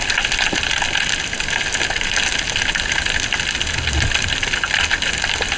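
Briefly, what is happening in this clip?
Underwater ambience heard through a camera housing: a steady hiss with dense, faint crackling clicks and an occasional low thud.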